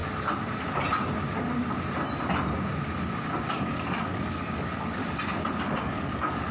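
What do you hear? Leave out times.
Bulldozer's diesel engine running steadily with a high whine, with scattered knocks and clanks of steel track parts.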